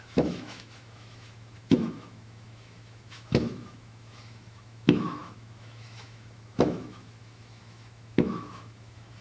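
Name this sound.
dumbbell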